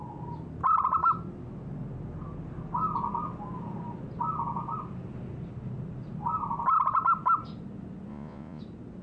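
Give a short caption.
Zebra doves (perkutut) cooing: rolling coo phrases repeat throughout.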